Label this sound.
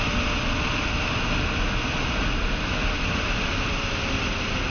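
ATV engine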